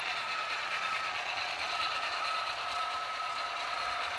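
HO scale model trains running on the layout: a steady mechanical whir of motors and wheels on the track, with a faint steady whine.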